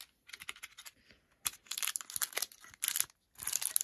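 Foil Pokémon booster pack wrapper crinkling and being torn open by hand: a few faint crackles at first, then several loud bursts of crinkling from a little before halfway in.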